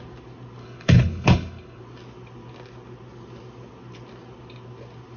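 Two sharp knocks about half a second apart, the first louder, as a white ceramic bowl and a paper towel roll are set down at a granite kitchen counter and sink. A faint steady low hum runs underneath.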